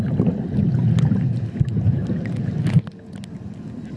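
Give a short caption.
Muffled underwater noise: a dense low rumble with bubbling and scattered clicks.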